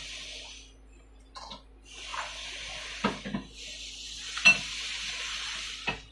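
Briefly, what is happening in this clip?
Kimchi fried rice sizzling in a nonstick pan, the hiss coming in waves with a few sharp pops and crackles.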